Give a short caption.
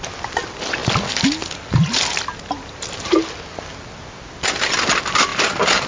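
A few scattered knocks and scrapes of camp gear being handled.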